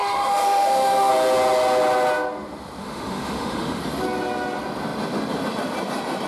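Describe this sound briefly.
Nathan K3LA three-chime air horn on a BNSF freight locomotive sounding two blasts.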